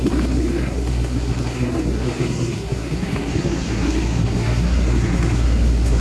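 The small plastic wheels of a child's kick scooter rolling over paving tiles, a steady low rumble that grows slightly louder in the second half.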